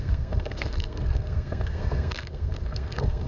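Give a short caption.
Wind noise on the microphone, a steady low rumble, over water rushing and splashing against a windsurf board sailing at speed, with frequent irregular slaps of spray.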